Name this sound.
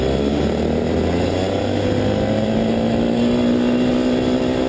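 kart engine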